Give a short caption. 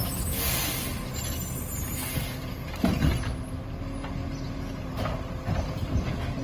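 Engine of a Crane Carrier Labrie Expert automated side-loader garbage truck pulling away and fading into the distance, with short hisses of its air brakes.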